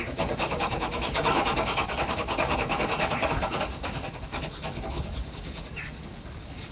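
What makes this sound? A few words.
pencil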